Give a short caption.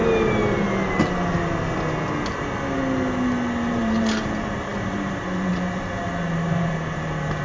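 Cessna Grand Caravan's Pratt & Whitney PT6A turboprop engine shutting down: the turbine whine and propeller drone fall steadily in pitch as it spools down. A few sharp clicks are heard along the way.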